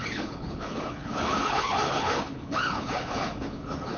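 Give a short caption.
Tram running along its rails: a steady motor hum under the rumble of the wheels, with clicks over rail joints.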